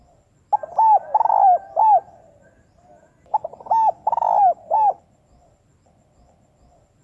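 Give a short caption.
Female spotted dove cooing.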